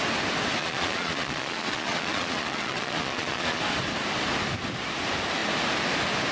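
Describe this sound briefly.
McArthur-Burney Falls: a loud, steady rush of falling water pouring into its plunge pool.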